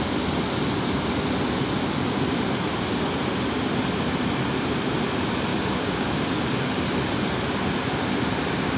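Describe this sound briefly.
Wide waterfall rushing steadily.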